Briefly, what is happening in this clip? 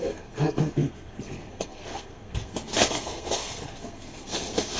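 Crinkling and crackling of plastic shrink-wrap being handled and pulled off a cardboard box of trading cards.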